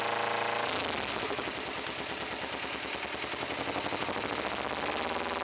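A Kawasaki Ninja 250R's parallel-twin engine, fitted with an aftermarket Danmoto exhaust, idling fast. About half a second in its speed drops as the choke is worked, then climbs back up steadily by itself. The high, self-rising idle is a fault the owner puts down to carburettor jetting that needs a rejet.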